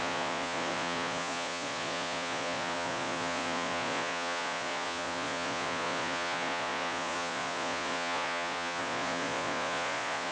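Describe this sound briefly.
A stream of nuts pouring from a tilted stainless steel drum into a steel bucket-elevator hopper: a steady, even rushing hiss of kernels landing on kernels and steel. A steady machine hum runs underneath.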